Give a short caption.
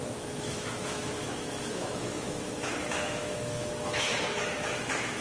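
Oxy-fuel gas welding torch flame hissing steadily while brazing brass onto a steel pipe joint.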